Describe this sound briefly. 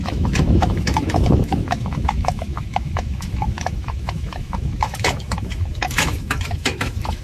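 Hooves of a pair of Friesian horses trotting on asphalt: a quick, steady clip-clop over a low, steady rumble.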